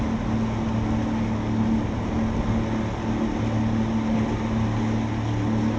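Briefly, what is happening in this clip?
Small boat's motor running steadily underway: a constant low hum, with rushing water and wind noise over it.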